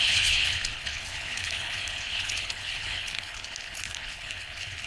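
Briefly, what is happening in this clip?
Skis sliding on snow: a steady crackly hiss that swells and eases in stretches as the skier turns, over a low wind rumble on the microphone.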